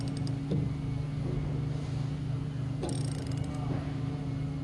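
Ratchet handle on a door twist-test rig clicking in two quick runs, one at the start and one about three seconds in, as it is cranked to raise the load. A single knock comes just under a second in, over a steady low hum.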